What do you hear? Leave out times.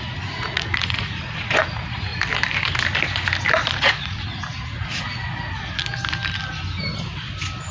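Scattered sharp clicks and taps from an aerosol spray paint can being handled.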